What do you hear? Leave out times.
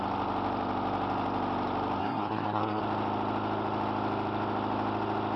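Engine of an old forestry machine with a hydraulic knuckle-boom crane running steadily while the crane and grapple load rocks. Its note shifts slightly several times as the crane works.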